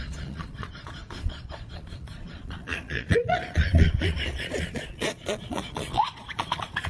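A rhythmic beatbox-style backing track, joined about three seconds in by laughter that rises and falls in pitch and is louder than the beat.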